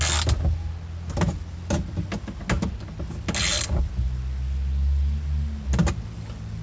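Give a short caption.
Hand work on a 2015 Honda Fit's plastic dashboard: a socket ratchet clicking as screws are driven.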